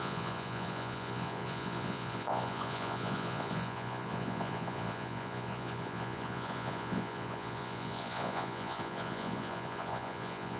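Pencil writing on graph paper: faint scratching of the lead as letters are printed, with a few light ticks of the point against the paper.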